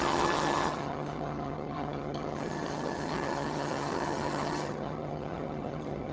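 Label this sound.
steam locomotive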